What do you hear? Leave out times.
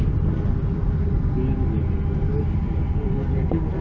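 Hyundai Rotem Hyderabad Metro train heard from inside the coach as it runs along the elevated line and slows into a station. There is a steady low rumble, with an electric whine of several tones that slowly shifts in pitch, and a few sharp clicks.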